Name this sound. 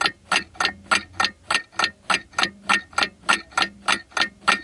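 ticking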